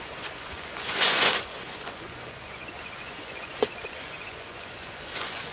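Bamboo poles dropped onto grassy ground about a second in, a brief loud clatter. Then single poles are handled and laid down, with a light knock about three and a half seconds in and a rustle near the end.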